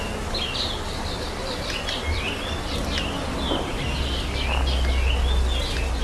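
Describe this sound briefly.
Birds chirping in a tree, short high calls repeating all through.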